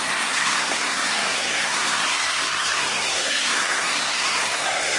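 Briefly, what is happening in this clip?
Pressure washer running steadily, a constant mechanical hum under the hiss of its high-pressure water jet blasting into wet soil and grass.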